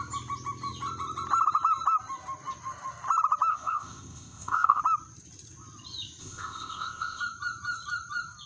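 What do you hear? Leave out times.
Male zebra dove cooing.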